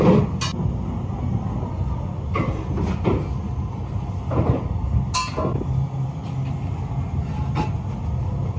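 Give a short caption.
Steady low rumble of factory machinery, with scattered knocks and clatters of ceramic toilets and kiln-car fittings being handled.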